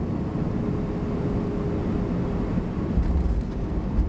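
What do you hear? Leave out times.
Airbus A319 cabin noise during the landing rollout: a steady low rumble from the jet rolling on the runway.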